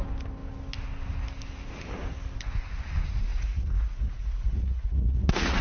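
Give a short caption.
Tropic Exploder 4 P1 firecrackers, each with 4.5 g of net explosive mass, going off one after another with several sharp bangs, unusually loud for their class.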